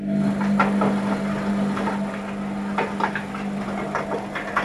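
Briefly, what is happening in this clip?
Luxor WM 1042 front-loading washing machine starting up suddenly after a silent pause in its cycle: a steady hum with irregular clicks and splashing from water and wet laundry in the drum.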